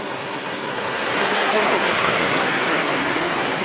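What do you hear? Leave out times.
A steady rushing noise, like surf or rushing air.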